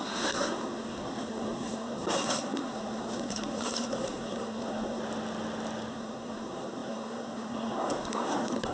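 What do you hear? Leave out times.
A steady low electrical-sounding hum, broken by a few short sharp taps and knocks.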